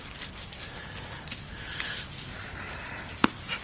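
A dog moving about quietly on dry grass during play, with one sharp click near the end.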